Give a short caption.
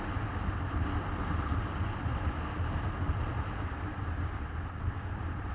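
Motorcycle cruising at road speed: a steady, deep wind rumble on the microphone over the bike's engine.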